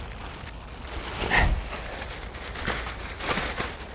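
Plastic bag rustling and crinkling in three short bursts as hands handle the bag holding the caught fish.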